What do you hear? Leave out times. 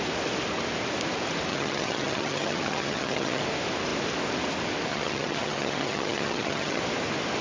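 Rushing mountain river rapids.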